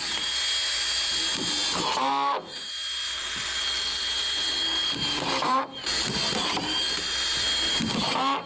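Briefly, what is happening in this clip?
Cordless collated screw gun running with a steady high whine while driving screws into a roof panel's spline.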